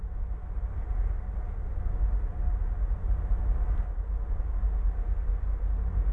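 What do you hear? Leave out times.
Light aircraft's engine and propeller at reduced approach power, with airflow, heard inside the cockpit.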